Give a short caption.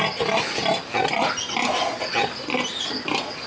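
Domestic pigs grunting.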